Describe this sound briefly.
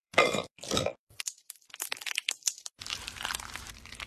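Short crisp crunches and clicks from raw bitter melon slices being handled and cut, in separate snippets broken by brief silences.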